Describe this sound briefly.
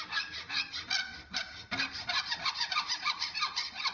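Hacksaw cutting a slab of G10 fibreglass laminate clamped in a vise, in fast, even back-and-forth strokes that are loud.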